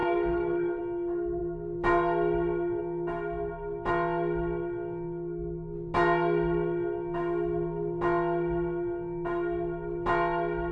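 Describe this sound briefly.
Swinging 820 kg bronze church bell, cast in 1515 by François de Montfort and sounding F, rung in full swing.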